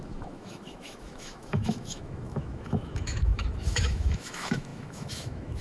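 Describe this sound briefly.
Large kitchen knife cutting through raw lamb meat and fat on a wooden cutting board, with scraping and rubbing as the blade works, and irregular sharp taps as it knocks against the board.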